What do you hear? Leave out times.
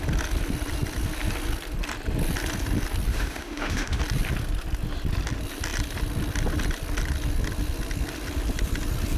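Mountain bike riding down a dirt singletrack: a continuous low rumble of the tyres over dirt and roots, with frequent short knocks and rattles from the bike as it rides over the bumps, and wind on the microphone.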